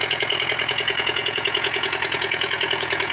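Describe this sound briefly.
Belarus 510 tractor's diesel engine running with a rapid, even clatter.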